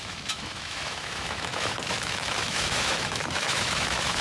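Storm wind battering a Coleman tent, heard from inside: the flysheet flaps and rattles under the gusts, with wind blasting the microphone. The noise grows louder from about one and a half seconds in.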